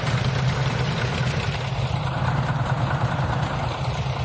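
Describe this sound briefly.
Dutra D-4K/B tractor's diesel engine idling steadily.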